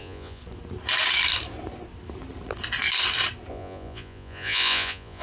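Coins sliding and clinking inside a wooden piggy bank with an acrylic face as it is handled. There are three short rattling rushes, about one, three and five seconds in, and a single bright ting between the first two.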